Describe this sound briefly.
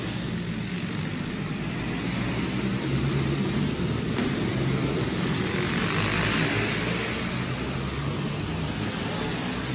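Several racing go-karts' small engines running together as the pack laps a dirt oval.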